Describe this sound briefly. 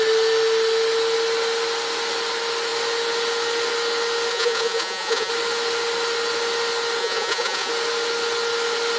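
NutriBullet Rx blender motor running steadily with a high hum, blending puppy food with water into a mush.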